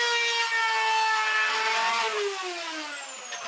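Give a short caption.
Handheld electric router switched on.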